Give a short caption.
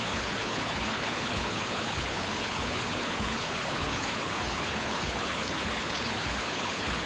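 Rushing mountain stream: a steady rush of white water tumbling over rocks.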